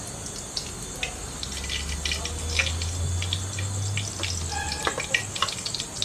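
Cooking oil poured in a thin stream from a small bowl into a kadai heating over a flame, with scattered small crackles and ticks as the oil lands and spreads in the pan.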